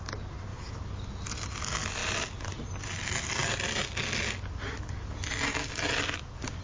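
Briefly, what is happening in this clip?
A knife blade cutting through a foam pool noodle.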